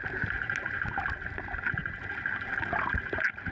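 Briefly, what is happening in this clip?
Underwater sea ambience heard through a snorkeller's camera: a muffled, uneven rushing and gurgling of water with scattered sharp clicks and a steady faint high tone.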